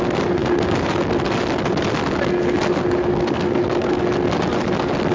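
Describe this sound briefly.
Motorboat engine running steadily under way, holding one even hum, with wind rushing over the microphone.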